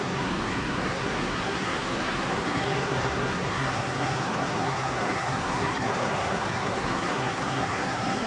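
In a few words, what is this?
reeling machine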